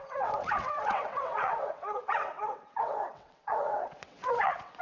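A pack of bear hounds baying, several voices overlapping in quick repeated calls, about two to three a second. The hunter supposes they have the bear treed.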